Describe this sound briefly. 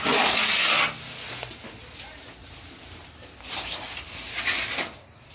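Hands scooping and kneading wet plaster in a metal tray and pressing it onto a wall, heard as a series of scraping, swishing bursts.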